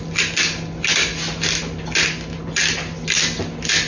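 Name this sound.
pepper grinder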